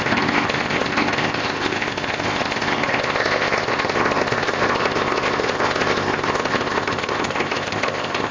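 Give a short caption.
Mitsubishi Canter HD 125 dump truck's four-cylinder diesel engine idling steadily. The steady idle is one the seller takes as a sign that the engine is still in very good shape.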